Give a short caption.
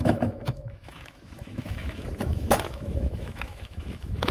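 Bicycle rolling over a bumpy dirt and gravel track: tyre noise and rattling of the bike, with wind buffeting the handlebar-mounted phone's microphone. Three sharp knocks from bumps stand out.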